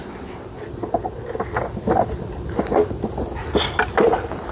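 Light wooden knocks and clicks, several spread irregularly with the sharpest about three seconds in, from beehive boxes and frames being handled.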